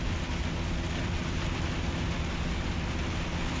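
Inside a heavy truck's cab at motorway speed in rain: the steady drone of the diesel engine under a constant hiss of wet road noise and rain on the windscreen.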